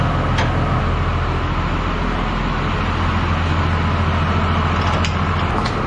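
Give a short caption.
Farm tractor engines running steadily, their tone changing several times.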